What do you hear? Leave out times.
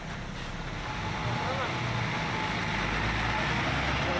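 Coach bus driving past close by, its engine running with a low hum.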